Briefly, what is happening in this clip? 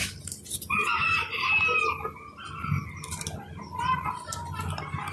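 A rooster crowing, with scattered small clicks and taps from smartphone parts being handled and fitted together.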